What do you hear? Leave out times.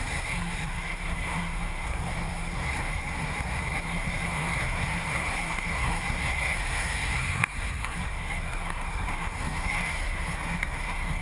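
Heavy wind and road rush on a camera mounted low on the front bumper of a Subaru WRX STi at track speed, with the car's turbocharged flat-four engine heard faintly beneath it, its note climbing several times as it accelerates through the gears.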